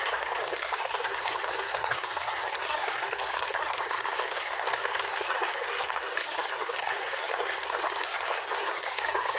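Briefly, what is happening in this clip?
Steady rushing of flowing water, like a stream, even and unbroken throughout.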